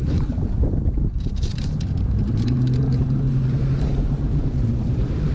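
Bass boat on the water, with wind buffeting the microphone and a dense low rumble. Fishing rods clack and knock in the first couple of seconds as they are laid in and strapped down on the deck. A steady low engine hum comes in about halfway through for a few seconds.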